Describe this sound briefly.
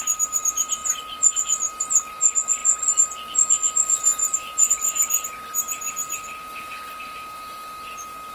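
Cuckoo chick begging for food in the nest.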